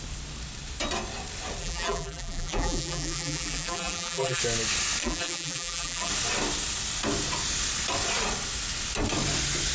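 Ground-beef burger patties sizzling on a hot gas grill, a steady hiss that gets louder about two and a half seconds in, broken by scattered sharp pops of spitting fat.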